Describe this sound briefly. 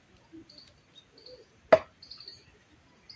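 Small axe chopping a wooden branch on the ground.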